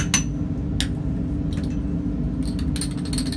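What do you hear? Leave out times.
Small glassware clinks and taps in short bursts as solid reagents are transferred from a watch glass into a glass test tube, over a steady low hum.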